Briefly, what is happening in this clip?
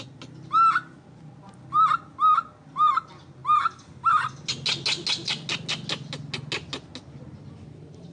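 Baby macaque giving short, high, arched squeaky calls, repeated a dozen or so times at irregular intervals.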